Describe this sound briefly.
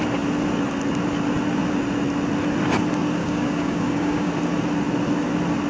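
JCB 3DX backhoe loader's diesel engine running steadily as the digging arm works, with scattered sharp cracks and clicks.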